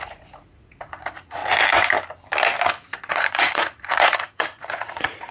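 Hard plastic toy parts rattling and clacking in several short bursts as the small cluster-bomb pieces of a G.I. Joe Rolling Thunder missile are taken out and handled against the hollow missile body.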